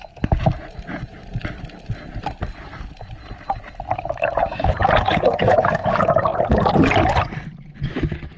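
Water gurgling around the microphone, with many scattered sharp clicks throughout; the gurgling swells louder from about four to seven and a half seconds in.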